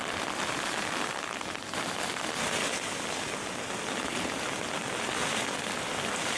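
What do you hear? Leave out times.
Rushing muddy floodwater and heavy rain, a steady noisy rush.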